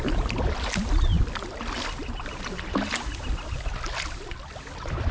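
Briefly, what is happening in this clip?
Double-bladed kayak paddle dipping and pulling through the water, with repeated small splashes and drips over a steady water hiss.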